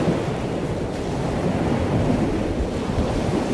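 Sea waves washing in, with wind buffeting the microphone.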